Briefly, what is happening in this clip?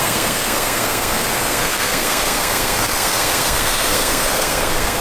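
Steady rushing water of a small rocky creek.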